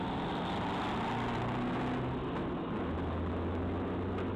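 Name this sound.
truck engine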